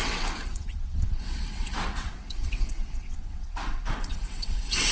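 Used engine oil draining out of a removed spin-on oil filter as it is tipped over: a short trickle at the start, then scattered drips.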